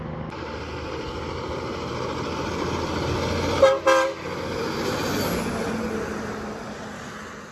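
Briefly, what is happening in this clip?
Trucks passing on a road and sounding their horns.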